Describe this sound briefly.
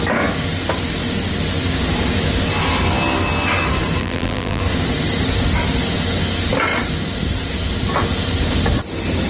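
Sliding table panel saw running with a steady hum while pieces of wood are cut on it. There are four short cuts, each a brief rise into a harsher, higher noise, with clicks and knocks from the boards being set against the fence and table between them.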